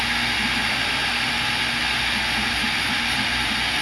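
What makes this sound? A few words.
CNC router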